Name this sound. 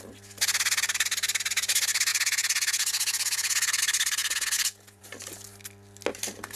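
scrubbing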